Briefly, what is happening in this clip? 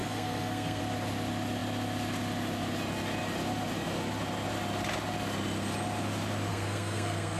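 Caterpillar 345B L hydraulic excavator working beside the Caterpillar 740 articulated dump truck it is loading: heavy diesel engines running steadily under load, with high hydraulic whines rising and falling as the excavator swings.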